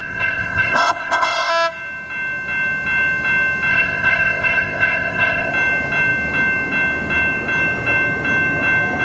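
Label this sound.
crossing bell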